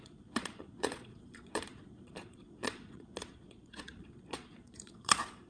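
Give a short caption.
Close-up chewing of clay.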